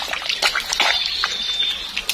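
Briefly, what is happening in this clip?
Footsteps squelching through wet mud, with scattered clicks and crackles of dry palm fronds and twigs underfoot.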